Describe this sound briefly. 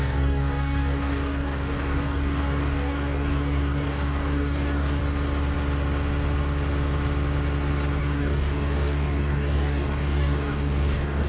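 1956 Johnson 30 hp Javelin outboard, a two-cylinder two-stroke, running steadily under way at cruising speed.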